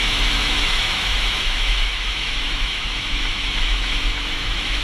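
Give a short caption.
Bajaj Pulsar RS200 motorcycle riding at speed. Its single-cylinder engine note rises and falls with the throttle.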